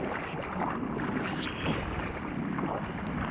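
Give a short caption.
Seawater churning against a surfer's point-of-view camera, a low muffled rumble while the camera is in the murky water.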